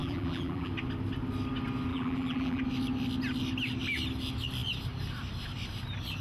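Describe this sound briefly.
Mercury 200 HP Saltwater Series EFI outboard running at speed with a steady engine tone over rushing water and wind.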